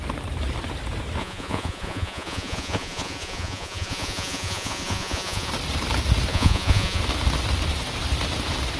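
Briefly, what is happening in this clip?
Heavy rain falling steadily, a dense hiss full of small drop ticks.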